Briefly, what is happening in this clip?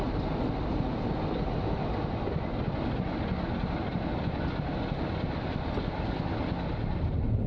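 Class 14 diesel-hydraulic locomotive's Paxman diesel engine running, heard from inside the cab as the locomotive moves slowly.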